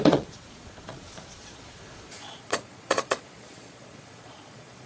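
A few light clicks and taps from handling a shotgun barrel set and cotton-swab cleaning tools on a tabletop: a short knock right at the start, then three quick clicks about a second past the middle.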